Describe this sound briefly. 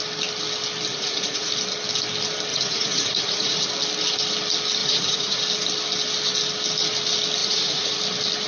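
Coated chicken pieces deep-frying in hot oil in a steel pan, sizzling and crackling, with a steady whine underneath.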